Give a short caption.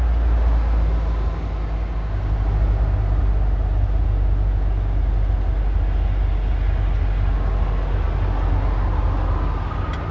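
Car engine running steadily, a low rumble that shifts slightly in pitch a few times.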